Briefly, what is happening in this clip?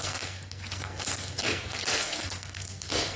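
Hands squishing, kneading and stretching a large mass of mixed slime.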